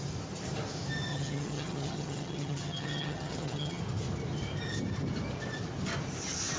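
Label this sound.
freight train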